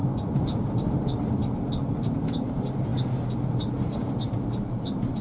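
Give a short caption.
Cabin sound of a Mercedes-Benz OH 2542 tri-axle coach on the move.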